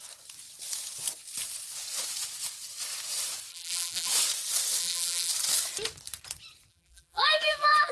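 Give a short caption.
Crackling, rustling steps and movement through dry straw and leaves.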